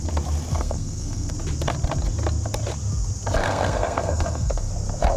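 A plastic toy ambulance is picked up and handled, giving scattered small clicks and knocks and a brief rustle about three and a half seconds in. A steady high hiss and a low rumble run underneath.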